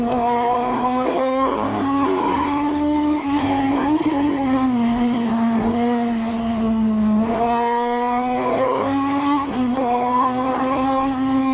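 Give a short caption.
Fiat 128 Coupé's four-cylinder engine at race revs, heard from inside the cabin.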